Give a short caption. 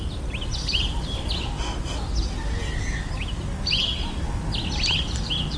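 Birds chirping in the background.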